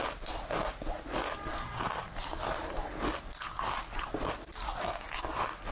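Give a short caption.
Close-miked crunching and chewing of a mouthful of shaved ice, a quick continuous run of crisp crunches as the ice is bitten and ground between the teeth.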